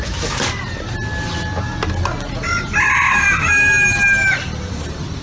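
A rooster crows once, a single pitched call of nearly two seconds starting about halfway through. A single sharp knock sounds about half a second in.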